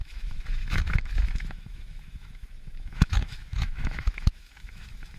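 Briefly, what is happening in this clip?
Mountain bike rolling fast down a wet, muddy dirt trail: rumbling tyre noise with a constant clatter of knocks and rattles from the bike over bumps.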